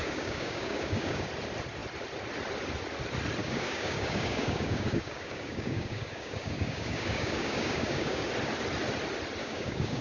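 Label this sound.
waves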